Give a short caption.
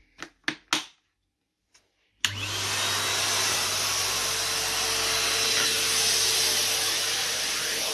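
Scattered clicks and knocks of plastic parts as a Numatic Henry XL vacuum cleaner is handled and put together.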